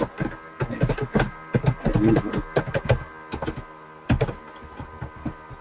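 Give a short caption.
Computer keyboard typing.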